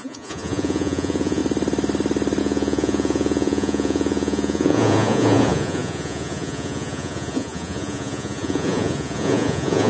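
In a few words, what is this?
scooter engine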